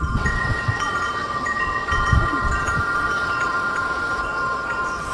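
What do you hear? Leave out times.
Chimes ringing: a few long held tones with scattered bright pings that decay.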